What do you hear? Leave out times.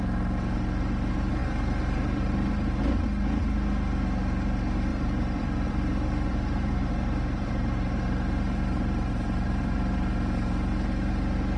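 Polaris Scrambler 1000 ATV engine running under steady throttle while the quad wades through deep water, with water spraying around it. The engine pitch stays fairly even, lifting slightly a few times.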